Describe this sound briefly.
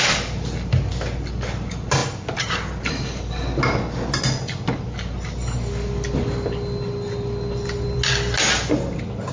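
Metal chopsticks and spoon clinking against a stainless steel bowl and ceramic side-dish plates during a meal, in scattered sharp clicks.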